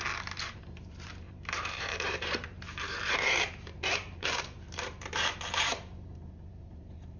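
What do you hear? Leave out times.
Clear plastic lid of a takeaway curry container being pried off and handled.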